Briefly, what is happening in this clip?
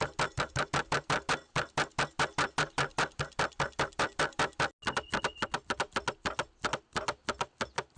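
Cleaver chopping red chilies and fermented fish paste on a wooden chopping board.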